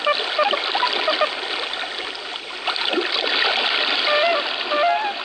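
A flock of Bewick's swans (tundra swans) calling with many short, overlapping honks while water splashes as they run across the surface and take off.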